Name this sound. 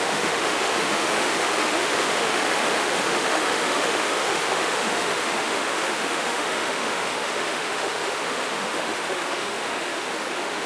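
stream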